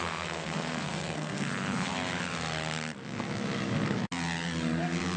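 Several racing motorcycles running hard around a dirt track, their engine notes overlapping and shifting in pitch as the bikes go by. The sound breaks off suddenly for an instant a little over four seconds in.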